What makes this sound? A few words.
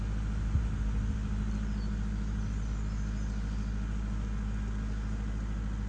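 tractor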